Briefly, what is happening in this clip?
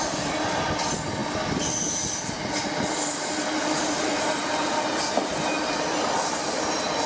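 Intermodal freight train of container flat wagons passing at speed: a steady, loud rumble of wagon wheels on the rails. Over it rings a steady metallic squeal from the wheels on the curve, with a few sharp clicks along the way.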